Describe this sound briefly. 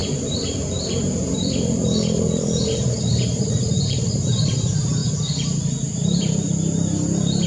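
Collared kingfisher calling.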